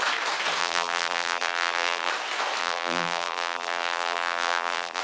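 Congregation applauding together, steady clapping from many hands that keeps going without a break.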